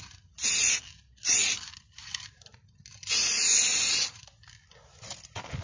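Aerosol spray paint can hissing in bursts: three short sprays about a second apart, then a longer spray of about a second past the halfway point.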